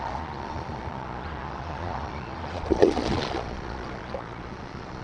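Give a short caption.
Steady rush of wind and water noise.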